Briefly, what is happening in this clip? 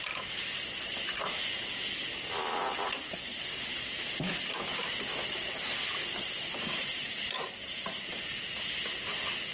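Scattered clicks and knocks of hand tools and metal engine parts as a part is twisted and tightened under the hood, over a steady hiss.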